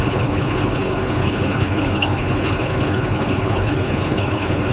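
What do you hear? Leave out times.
Heavy diesel engines of a Komatsu D155A crawler bulldozer and a large Komatsu mining excavator, running steadily as the dozer pushes soil, with no revving or pauses.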